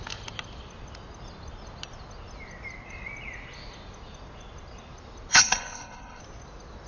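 A single air rifle shot about five and a half seconds in, a sharp crack, followed a split second later by a fainter knock that fits the pellet striking.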